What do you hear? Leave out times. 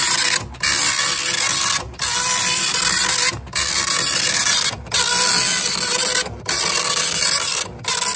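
Commodore 1526 (MPS-802) dot-matrix printer printing its self-test page, line by line.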